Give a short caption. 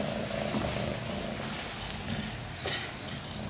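Mother cat purring steadily while tending her newborn kitten.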